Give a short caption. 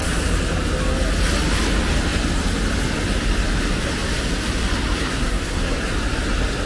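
Traffic passing on a rain-wet street: car engines rumbling.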